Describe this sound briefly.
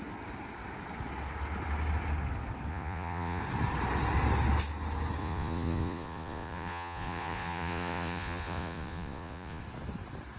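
Semi-truck diesel engines pulling away and accelerating, with passing road traffic.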